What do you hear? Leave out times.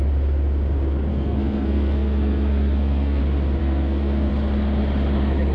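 A loud, steady low mechanical drone, engine-like, with a few faint steady tones above it.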